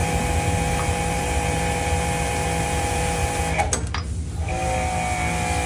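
Pressure washer running with a steady motor hum, cutting out about three and a half seconds in and starting again under a second later.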